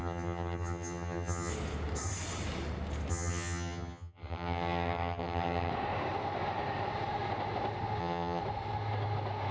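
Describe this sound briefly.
An InterCity 125 HST train passing at speed, its coaches rolling by with a low drone and scattered clicks from the wheels.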